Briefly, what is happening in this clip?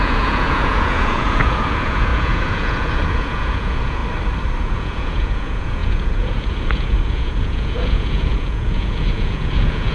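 Wind buffeting the microphone of a bicycle-mounted action camera while riding downhill, over steady tyre and road noise.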